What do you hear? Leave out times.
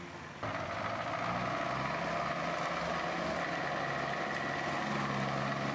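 GAZ-66 off-road truck's engine running and revving while working through boggy ground.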